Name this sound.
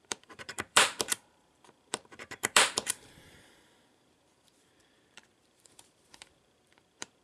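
center punch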